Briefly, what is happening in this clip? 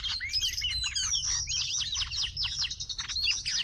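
Oriental magpie-robin singing: a continuous run of varied whistles, warbles and chirps.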